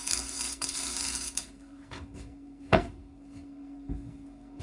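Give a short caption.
Electric arc welding on a cracked steel lawn mower deck.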